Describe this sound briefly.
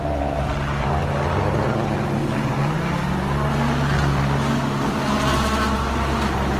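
Rally car's turbocharged four-cylinder engine revving hard and shifting through the gears, its pitch sweeping up and down repeatedly.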